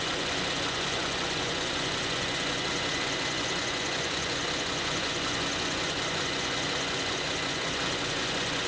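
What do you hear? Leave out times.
Infiniti Q70's 3.7-litre V6 (VQ37VHR) idling steadily after warming up, with a ticking, tapping noise on top that the owner takes to be normal and inherent in this engine.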